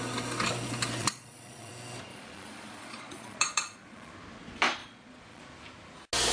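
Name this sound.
drill press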